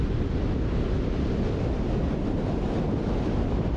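Wind buffeting the microphone over the steady rush of surf breaking on the beach.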